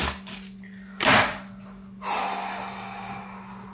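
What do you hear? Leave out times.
Serrated bread knife sawing through the baked puff-pastry crust of a beef Wellington: a run of fine crackling strokes.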